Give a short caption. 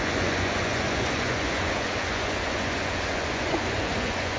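Steady wash of small Baltic Sea waves over a shallow sandy shore, with a low rumble of wind on the microphone.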